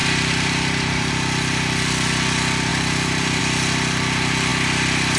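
An engine running steadily at idle, with an even, unchanging hum.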